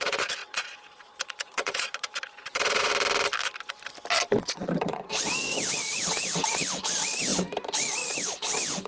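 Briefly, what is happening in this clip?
Short cut-together workshop sounds.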